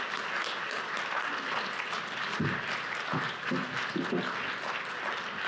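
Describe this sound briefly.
Audience applauding.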